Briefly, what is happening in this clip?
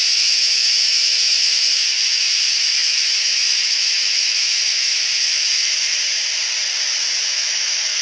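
Loud steady hiss through a PQWT-L50 acoustic leak detector, its ground sensor listening over a leaking water pipe under the floor.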